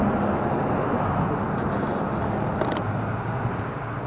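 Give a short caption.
Outdoor street ambience.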